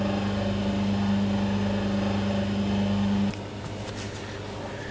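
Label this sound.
dough mixer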